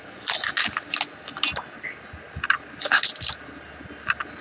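Crinkling and clicking of a foil trading-card pack wrapper being handled in the fingers, in a few short irregular clusters, the sharpest crackle about three seconds in.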